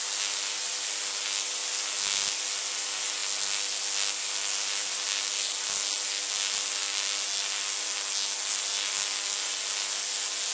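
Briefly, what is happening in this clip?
Homemade spark-gap Tesla coil running, its spark gap firing and streamers crackling off the top terminal: a continuous harsh buzz over a hum of several steady, evenly spaced tones.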